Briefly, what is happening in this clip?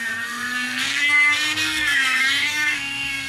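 Dremel rotary tool spinning a polishing wheel against the brass case of a Zippo lighter.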